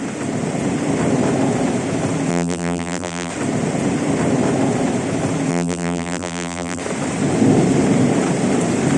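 Thunderstorm: steady rain with long rolls of thunder that swell and fade, loudest about one and a half seconds in and again near the end.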